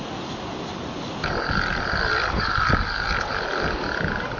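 Wind buffeting the microphone, a steady rumble throughout. From about one and a half seconds in, a high, steady whine sounds over it in four or five short stretches.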